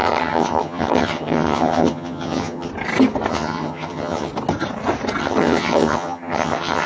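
Two puppies play-fighting in a shallow plastic crate: scuffling and scraping, with a string of sharp knocks of paws and bodies against the plastic. A few short puppy whines come near the start.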